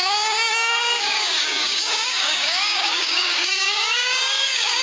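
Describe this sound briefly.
Several 1/8-scale nitro RC buggies and truggies running around a dirt track. Their high-pitched engines rev up and drop back over and over, overlapping one another.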